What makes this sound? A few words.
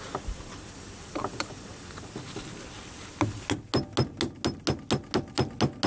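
hammer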